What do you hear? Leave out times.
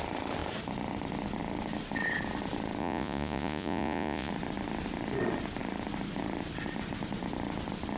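Young kitten purring faintly and steadily, a rapid, even rumble.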